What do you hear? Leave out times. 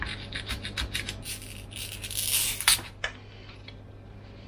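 Hands handling a small brushless motor's wires and an EPP foam fuselage on a wooden bench: scattered clicks, scrapes, rubbing and a few louder knocks over a steady low hum.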